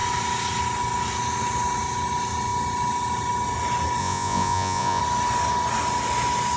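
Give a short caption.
Airbrush spraying paint: a few light clicks.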